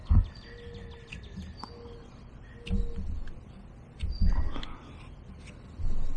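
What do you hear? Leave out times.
Small Occ Tools carving knife slicing and paring wood from a bark-covered stick in short, irregular scraping cuts, with a few dull knocks as the stick is handled. Small birds chirp in the background.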